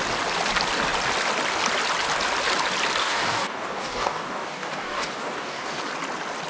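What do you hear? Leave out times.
A rocky mountain stream runs over a riffle with a steady rushing hiss.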